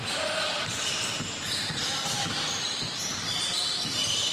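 Basketball game play on an indoor court: many short, high squeaks of sneakers on the floor, with the ball bouncing and scattered voices.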